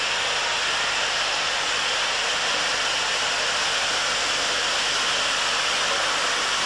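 Steady, loud hiss of steam from GWR 4300-class 2-6-0 locomotive No. 7325 as it drifts slowly into the platform, with no exhaust beats heard.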